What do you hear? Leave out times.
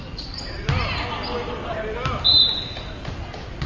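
Basketball bouncing on a hardwood gym floor during play, with brief high sneaker squeaks and shouting voices echoing around the gym.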